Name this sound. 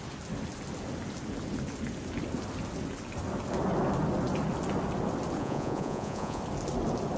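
thunderstorm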